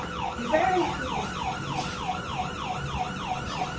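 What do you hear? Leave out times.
Ambulance siren in fast yelp mode.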